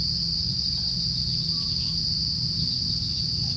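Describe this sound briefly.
Steady high-pitched drone of insects, with a low rumble beneath. A few small handling clicks and taps come through.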